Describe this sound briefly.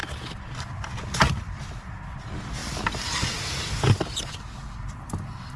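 Tesla Model 3 cabin air filter being pulled out of its plastic housing slot: plastic clicks and knocks.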